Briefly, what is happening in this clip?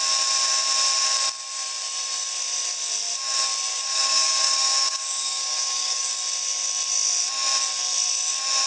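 Benchtop belt sander running, its abrasive belt grinding wooden handle scales with brass pins through them.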